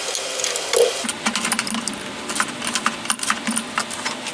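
Light, irregular clicks and ticks of a small crescent wrench and plastic hose fittings as the brine and drain hoses are loosened from a Fleck water softener's control valve.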